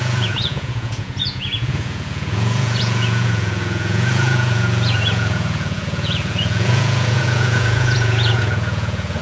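Side-by-side UTV engine working at low speed as the machine crawls up a rocky ledge, its revs stepping up and easing back several times as throttle is fed in and let off.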